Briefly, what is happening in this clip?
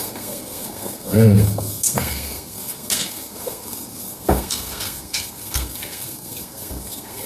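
Close-miked eating of watermelon: wet chewing and slurping mouth sounds.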